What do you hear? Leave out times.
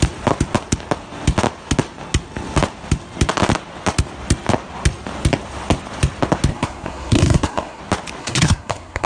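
Fireworks display.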